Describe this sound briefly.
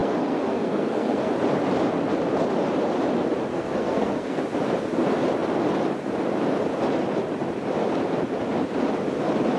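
North Sea surf breaking on a sandy beach: a steady, continuous rushing wash of waves.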